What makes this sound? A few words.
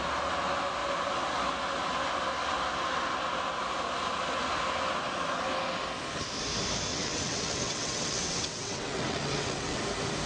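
jet engine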